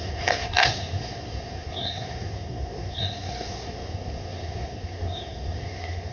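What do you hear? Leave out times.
Belt-worn knife drawn from its hard polypropylene sheath.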